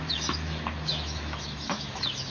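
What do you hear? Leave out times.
Padel ball struck against a brick wall with a padel racket.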